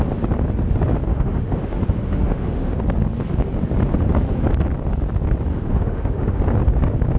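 Jet ski running fast across choppy sea: heavy wind buffeting on the microphone, with rushing spray and many short slaps as the hull hits the waves.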